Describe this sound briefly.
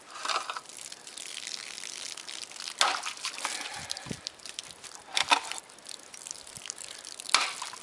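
A stabbed tin can being handled and wrenched.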